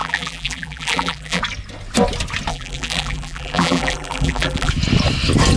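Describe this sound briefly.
Water sloshing and splashing inside a net-covered clay pot holding live snakehead fish as it is handled, with irregular sharp knocks among the splashes.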